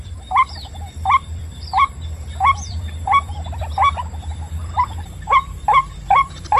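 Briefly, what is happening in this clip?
White-breasted waterhens calling.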